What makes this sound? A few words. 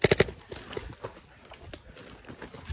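paintball marker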